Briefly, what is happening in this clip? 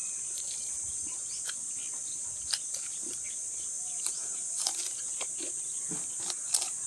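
A steady high-pitched insect drone runs throughout, with scattered sharp clicks and smacks from eating crispy fried pork leg by hand.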